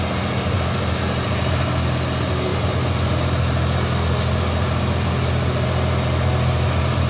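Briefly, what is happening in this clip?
Tractor engine running steadily at low speed while driving a tractor-mounted road sweeper, with the rotating sweeper brushes scrubbing the concrete road.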